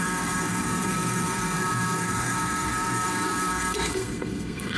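Small DC servo motor in an aircraft inter-turbine temperature indicator running with a steady whine, then cutting off suddenly about four seconds in. The motor spins but the needle and counter do not turn, a fault the owner traces to a slipping friction coupler whose O-rings are worn.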